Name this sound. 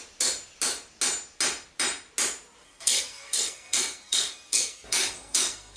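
hammer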